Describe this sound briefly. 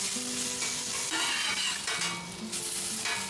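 Pot stickers and hot dogs sizzling on a hot flat-top griddle as the dumplings are turned with tongs.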